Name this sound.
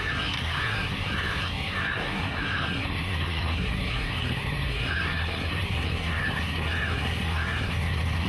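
boat engine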